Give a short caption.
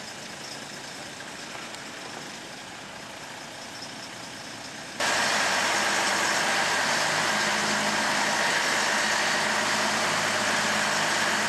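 DAF 95 heavy-haulage tractor unit's diesel engine running steadily while it manoeuvres a loaded low-loader trailer.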